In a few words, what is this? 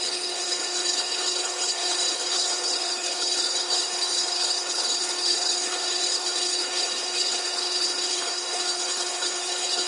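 spray gun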